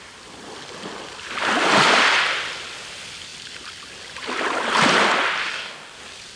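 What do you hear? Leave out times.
Small waves washing in on a shore.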